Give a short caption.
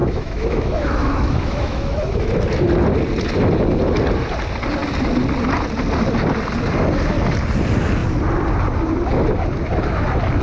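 Wind rushing over the microphone of a camera on a mountain bike descending a gravel trail, with the tyres rolling over loose gravel.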